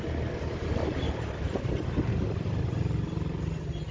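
Small motorcycle engine running steadily while riding, with road and wind noise on the microphone.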